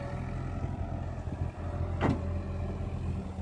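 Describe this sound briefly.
Diesel engine of an IHI crawler excavator running steadily under load while it scoops and dumps sand into a tractor trolley, with a few sharp knocks.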